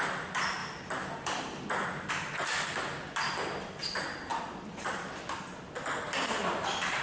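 Table tennis rally in training: the celluloid-type plastic ball clicking sharply off the bats and bouncing on the table in quick, even succession, a few hits a second, with one player chopping from back of the table. Fainter clicks from rallies on other tables mix in.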